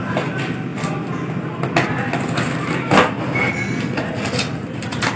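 Blade cutting open a cardboard speaker box, with scrapes and several short clicks and knocks, the loudest a little past the middle, over a steady low background noise.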